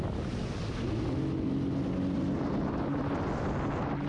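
Wind buffeting the microphone over the engine of a powered watercraft running at speed across the water. A steady engine tone comes through more clearly in the middle.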